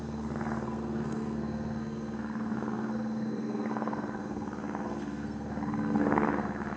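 Steady engine drone that swells briefly about six seconds in.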